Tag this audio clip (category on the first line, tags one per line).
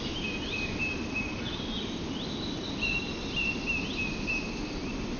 Soundscapes > Nature
alice-holt-forest
data-to-sound
artistic-intervention
Dendrophone
soundscape
nature
raspberry-pi
field-recording
phenological-recording
sound-installation
modified-soundscape
weather-data
natural-soundscape